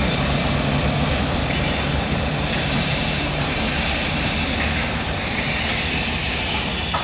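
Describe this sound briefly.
ChME3 diesel shunting locomotive running steadily as it passes, hauling covered hopper cement wagons that roll by after it. Its six-cylinder diesel engine sets a steady low drone under the noise of the wagons on the rails.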